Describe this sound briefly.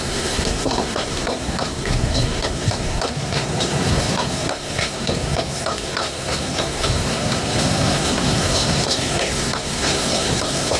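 Fried rice being stir-fried in a wok: a steady sizzle.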